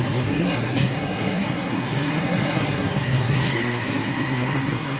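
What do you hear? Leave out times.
Road traffic: vehicles pass one after another, each swelling and fading.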